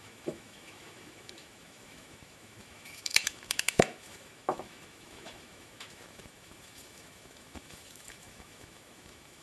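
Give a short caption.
Cooking handling sounds: small ceramic dishes clink and are set down, and ingredients are tipped into a small metal cauldron.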